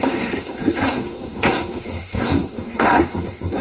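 A metal spatula stirring sago pearls and potato in a metal kadhai, scraping and clinking against the pan, with two louder scrapes about one and a half and three seconds in.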